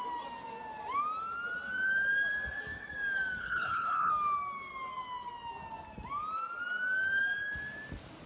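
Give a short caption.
Emergency vehicle siren wailing.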